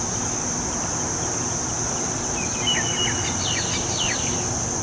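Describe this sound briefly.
Steady, high-pitched insect buzz, like crickets, with a few short chirps now and then, the loudest two in the later part.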